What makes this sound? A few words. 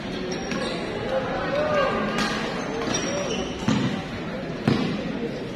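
badminton rally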